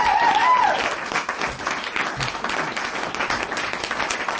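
Audience applause with voices cheering in the first second, slowly dying down.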